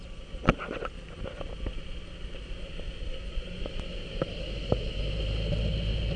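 Land Rover Ninety's engine running at low revs as it crawls over rough off-road ground, growing louder about two and a half seconds in, with a few light knocks.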